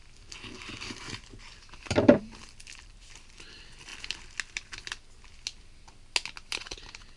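Plastic mailer package being cut open with a knife and handled, crinkling and tearing, with a brief louder sound about two seconds in. Near the end, the anti-static bag inside crinkles as it is pulled out.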